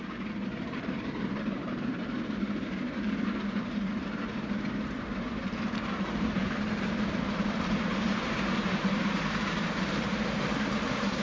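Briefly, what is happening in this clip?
Three-cylinder Merchant Navy class steam locomotive 35028 Clan Line approaching under steam with its train.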